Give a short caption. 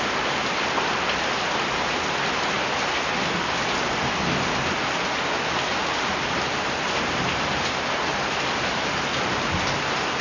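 Steady rain falling, an even hiss of drops with no breaks.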